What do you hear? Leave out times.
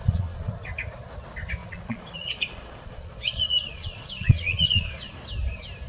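Small birds chirping and calling in repeated short notes throughout, over a low rumble.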